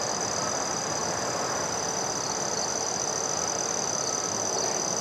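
Steady chorus of crickets, a continuous high-pitched trill that holds unchanged, over an even background rush.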